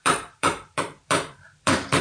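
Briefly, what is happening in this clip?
Table tennis ball bouncing repeatedly on a paddle, sharp light clicks.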